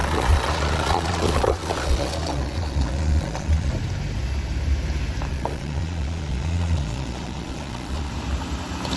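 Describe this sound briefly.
4x4 SUV engines driving along a gravel track. The engine grows louder, with its pitch swinging up and down as a vehicle comes close.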